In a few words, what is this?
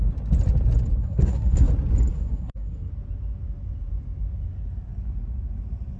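wind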